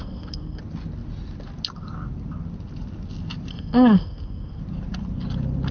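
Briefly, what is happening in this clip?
Close-miked mouth sounds of someone biting into and chewing a consomé-soaked soft-shell birria taco.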